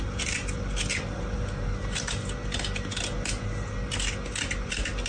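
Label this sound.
knife peeling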